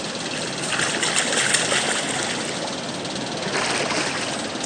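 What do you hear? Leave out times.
Swimming-pool water lapping and splashing as a small child wades on the pool steps.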